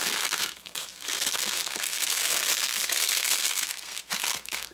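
Paper gift wrapping crinkling and rustling as it is handled and unwrapped, in uneven spurts of crackle, loudest about two and a half seconds in and stopping shortly before the end.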